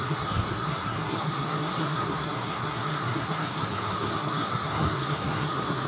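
Steady background hiss with a faint even hum and no distinct events: constant room noise under quiet hand-sewing.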